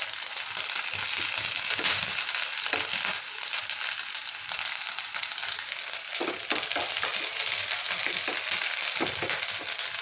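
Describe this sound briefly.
Diced coconut sizzling in a spoonful of hot oil in a small aluminium kadai, with frequent small crackles, stirred now and then with a metal spoon. The coconut is being roasted until golden.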